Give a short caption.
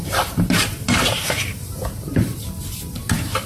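Spatula scraping and knocking against a nonstick frying pan as thick mashed sweet potato halwa is stirred and pressed, in irregular strokes with a few sharper knocks. The halwa has cooked down stiff enough to come away from the sides of the pan, the sign that it is done.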